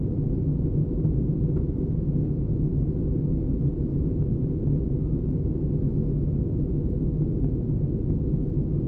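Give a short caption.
Steady low rumble of an Airbus A320 airliner's cabin in flight: engine and airflow noise heard from inside the cabin at a window seat.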